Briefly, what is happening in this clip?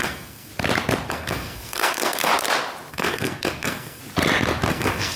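Saman dancers clapping their hands and slapping their bodies in unison: quick runs of sharp claps and slaps, about six runs with short pauses between them.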